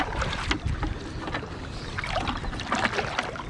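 Shallow seawater lapping and splashing around rocks, with scattered clicks and knocks of fishing gear being handled.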